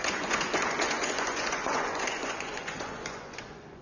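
Audience applause: many people clapping together, dying away near the end.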